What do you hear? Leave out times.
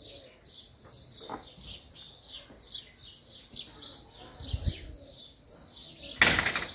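Small birds chirping busily throughout.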